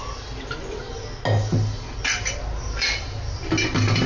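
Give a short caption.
Aluminium pressure cooker clanking: about half a dozen sharp metal knocks as its lid is handled and fitted on.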